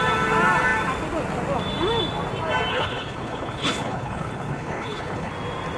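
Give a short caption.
Busy street traffic.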